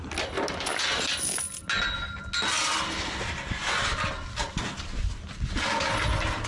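Metal gate chain clinking as it is unhooked from a fence post, then a steel pipe paddock gate clanking and rattling as it is handled, with brief metallic ringing about one and a half seconds in.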